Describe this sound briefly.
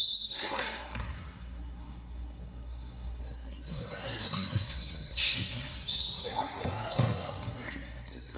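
Basketball game in a large gym: the ball bouncing on the hardwood court in repeated sharp thuds, with players' voices calling out, all echoing in the hall.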